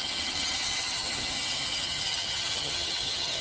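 Rupes random-orbital polisher running steadily with a constant whine, its foam pad buffing the car's clear coat to correct swirls and scratches.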